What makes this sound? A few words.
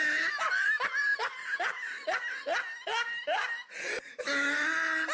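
laughter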